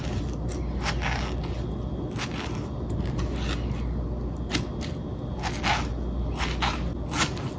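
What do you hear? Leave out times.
A paring knife peeling and cutting a ripe mango on a plastic cutting board: faint scraping and rubbing strokes of the blade through the skin and flesh.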